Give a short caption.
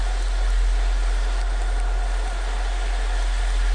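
Quadcopter's electric motors and propellers whining steadily, heard from the camera on board, over a deep wind rumble on the microphone.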